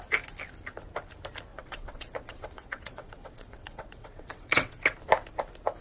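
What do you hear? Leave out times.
Close-miked eating: crunchy bites and chewing of food held in a crinkling foil wrapper, making many sharp clicks and crackles.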